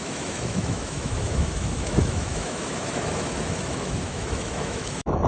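Heavy rain pouring in a tornado thunderstorm, a steady loud hiss. Near the end it cuts to a louder, lower rush of wind noise.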